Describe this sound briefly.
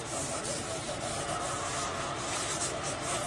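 The hard scrubbing side of a sponge rubbing back and forth on a wood-grain door panel: a faint, raspy scrubbing in short repeated strokes.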